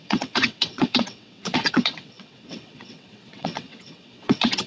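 Computer keyboard typing: a quick run of keystrokes, then a few short bursts of clicks with pauses between.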